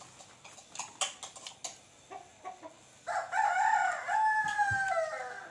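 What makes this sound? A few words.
rooster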